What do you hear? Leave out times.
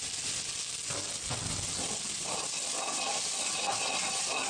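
Diced onion and garlic frying in melted butter in a stainless steel pot, with a steady sizzle.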